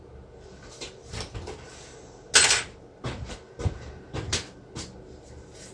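A freshly poured canvas being handled and set down on a wire drying rack: a series of light knocks and rattles, the loudest about two seconds in.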